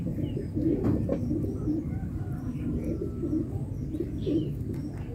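Pigeons cooing repeatedly in low hooting notes, with a few faint chirps of small birds.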